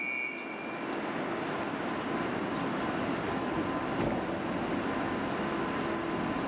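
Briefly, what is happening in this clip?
Fertagus series 3500 double-deck electric multiple unit moving along the platform: a steady rumble of running gear with a steady electric whine.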